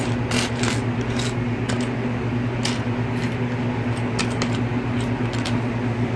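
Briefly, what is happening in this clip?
Loose plastic Mega Bloks building pieces clicking and clattering as a hand sorts through the pile, in irregular clusters of small sharp clicks over a steady low hum.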